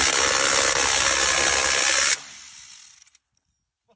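Handheld belt-fed rotary-barrel minigun firing a long continuous burst, the shots so fast they merge into one loud buzzing roar. It cuts off suddenly about two and a half seconds in, leaving a short fading tail.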